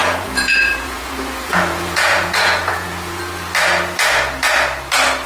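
A cut piece of ceramic hexagonal floor tile worked by hand at a manual tile cutter: about nine sharp, gritty strokes in quick irregular succession, each fading within a fraction of a second, one with a brief ceramic ring.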